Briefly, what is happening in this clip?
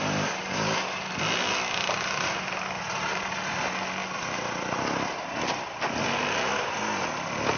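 Two-stroke dirt bike engine revving up and down, its pitch rising and falling as the throttle is worked.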